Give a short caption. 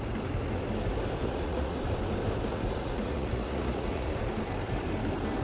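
6.6 L Duramax V8 turbodiesel idling steadily.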